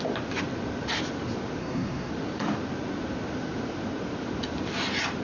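Magic: The Gathering cards being picked up and set down on a cloth playmat over a wooden table: light slides and rustles, with one sharp tap about two and a half seconds in and a short scrape near the end.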